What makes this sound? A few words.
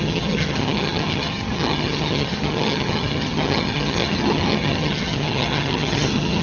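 train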